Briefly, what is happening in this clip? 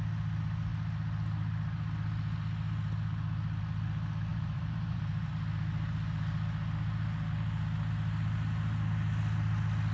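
1950 Farmall M tractor's four-cylinder gasoline engine running at a steady speed as the tractor drives, growing gradually louder as it comes closer.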